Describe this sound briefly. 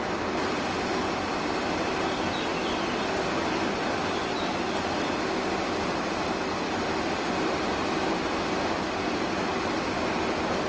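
Stationary train headed by an EF81 electric locomotive standing at the platform with its onboard machinery running: a steady mechanical hum with a droning tone.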